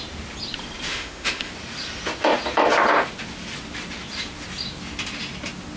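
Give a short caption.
Irregular knocks, clinks and scraping noises in scattered bursts.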